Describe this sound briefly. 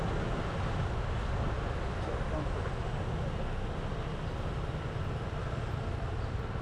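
Steady city street traffic, mostly motor scooters running, heard from a vehicle moving along with them.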